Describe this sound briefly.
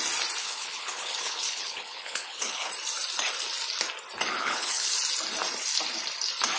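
Metal spoon stirring and scraping pork cracklings and onion frying in a skillet.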